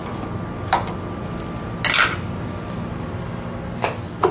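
Scattered sharp metal clinks and clanks of steel tooling and a milling-machine vise being handled as the tapped part is freed. The loudest clank comes about two seconds in, with a quick pair more near the end.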